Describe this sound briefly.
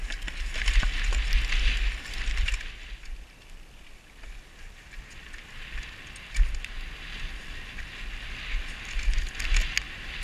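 Mountain bike descending a rough dirt trail, heard from a helmet-mounted camera: wind buffeting the microphone over a steady rush of tyres on dirt, with scattered clicks and knocks from the bike over bumps and roots.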